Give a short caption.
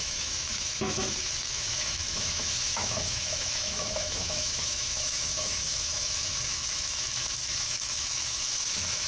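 A few spatula knocks on a nonstick wok over a faint sizzle.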